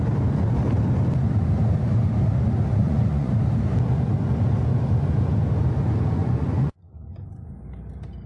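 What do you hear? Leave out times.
In-cabin sound of an air-cooled Volkswagen Beetle driving, its flat-four engine and road noise running as a steady loud drone.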